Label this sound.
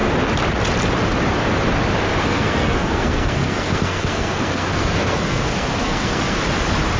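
ocean surf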